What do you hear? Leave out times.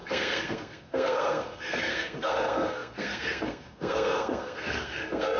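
A man breathing hard in a steady rhythm while doing jumping jacks, one loud breath roughly every jump.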